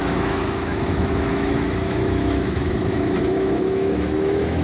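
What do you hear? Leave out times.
Homemade mini truck's small motorcycle-type engine running steadily as the truck drives off, a steady engine note over road and wind noise.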